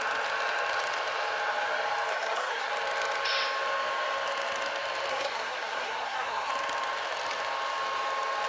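Broadway Limited model PRR GG1 train running fast on curved track: a steady rolling clatter of model wheels on the rails over a steady hum.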